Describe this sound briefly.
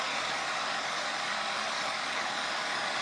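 Turbocharged T-40 tractor's air-cooled four-cylinder diesel running steadily under load, driving a rear-mounted rotary tiller through its PTO shaft.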